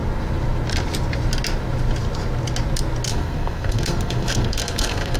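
Small, faint clicks and taps of a No Brand MP-10 Optimus Prime transforming-robot figure's parts being handled and pushed into place, scattered irregularly over a steady low hum.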